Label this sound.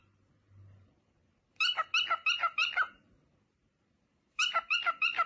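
cockatiel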